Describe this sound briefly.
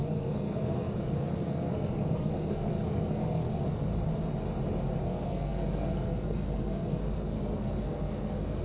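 Engine and road noise inside a moving double-decker bus, East Yorkshire's bus 788: a steady low drone.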